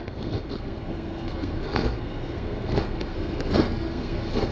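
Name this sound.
eating cereal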